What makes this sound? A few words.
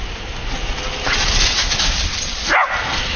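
dog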